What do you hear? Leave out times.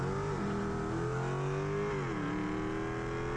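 Full-bolt-on Audi S3 8Y's turbocharged 2.0-litre four-cylinder running hard under acceleration, heard from inside the cabin.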